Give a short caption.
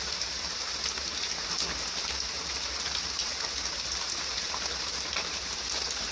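Heavy rain falling steadily: an even hiss with many small drop ticks scattered through it.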